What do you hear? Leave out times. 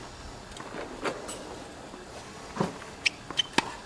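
Tennis balls struck by a racket and bouncing on a hard court.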